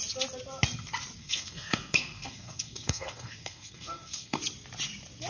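Volleyball rally: a few sharp slaps of hands and forearms on the ball, about a second apart, with players' short calls and footsteps on the hard court.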